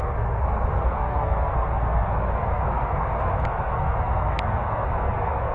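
Wind buffeting the microphone outdoors: a steady low rumble and hiss, with two faint sharp clicks about three and a half and four and a half seconds in.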